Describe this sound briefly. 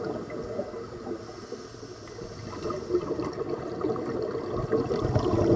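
Scuba regulator breathing recorded underwater.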